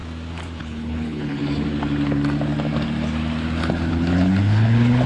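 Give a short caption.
Jeep Wrangler Rubicon JL crawling up a gravel trail in low range and passing close by. Its engine runs steadily.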